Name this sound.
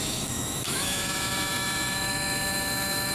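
robotic arm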